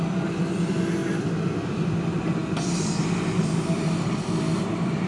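JCB backhoe loader's diesel engine running steadily under load while its backhoe bucket digs into wet soil, with a short hiss about two and a half seconds in.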